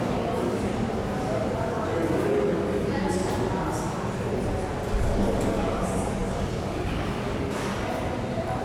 Soundscapes > Urban
AMBPubl Passage GILLE DARMSTADT Rode BFormat 13.49 4-48-24
3D, ambience, ambisonics, spatial